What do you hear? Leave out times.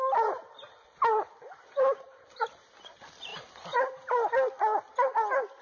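A pack of small hunting dogs barking and yipping in quick, overlapping barks at the foot of a tree, baying at game treed up the trunk.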